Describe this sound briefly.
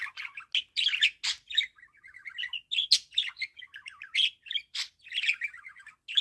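Budgerigar warbling: a continuous stream of fast chattering chirps, squeaks and sharp clicks without a break.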